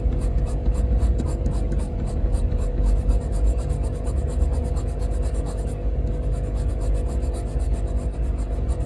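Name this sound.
coloured pencil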